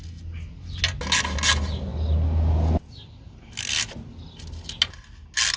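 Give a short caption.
Ratchet and socket clicking and scraping on metal as valve cover bolts are snugged down, in scattered sharp clicks.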